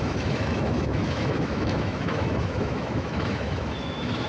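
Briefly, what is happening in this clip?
Motorbike ride through traffic: wind and road noise rushing over the phone's microphone, with the bike's engine humming underneath.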